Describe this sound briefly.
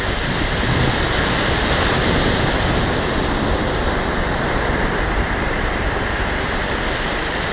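Ocean surf breaking and washing up a sand beach.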